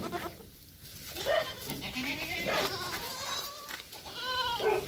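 Osmanabadi goats bleating, several calls one after another, the clearest near the end.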